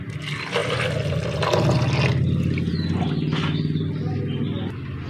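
Water poured from a jug into a plastic blender jar onto falsa berries: a steady splashing pour that trails off near the end.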